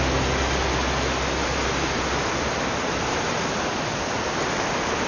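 Waterfall and cascading stream water rushing, a steady even roar with no breaks.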